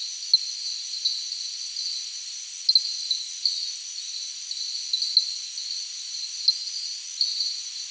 Costa Rica - Alternating tink frogs in stereo
Two tink frogs tinking. Recorded on walk between Playa Cocles and Puerto Viejo de Talamanca. Zoom H2 with highpass filter post-processing.